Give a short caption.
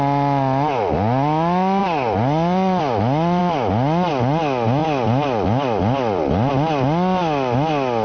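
Ported Farmertec G660 two-stroke chainsaw. It runs at full throttle.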